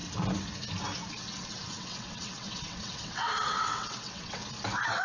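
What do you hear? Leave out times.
Kitchen tap running into a sink.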